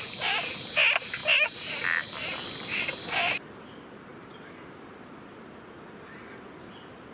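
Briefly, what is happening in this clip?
Wildlife chorus.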